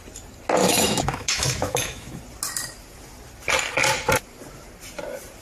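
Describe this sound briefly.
Steel screw clamps being loosened, lifted off a glued-up joint and set down: a series of irregular metallic clanks and rattles.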